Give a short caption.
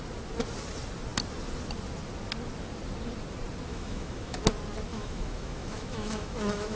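Honey bees buzzing over an open hive: a steady hum.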